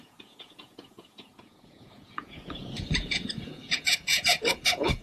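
Great cormorants calling: after a quiet start, a rapid series of harsh, guttural croaks, several a second, begins about two and a half seconds in. The series sounds higher and more rattling in the middle and deeper towards the end.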